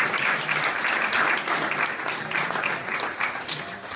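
A small group of people applauding, the clapping thinning out and fading away near the end.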